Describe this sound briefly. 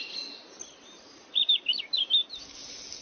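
Small birds chirping and trilling over a steady high hiss, with several sharp clicks. The sound cuts out abruptly a few times, as in an edited nature track.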